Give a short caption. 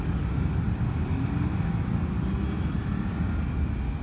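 Continuous road traffic at a busy junction: the engines of motorcycles, scooters and cars running and passing, with a few short horn beeps.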